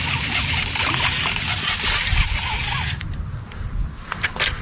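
Wind buffeting the microphone as a steady low rumble, with a few crackling steps through dry bank grass and reeds near the end.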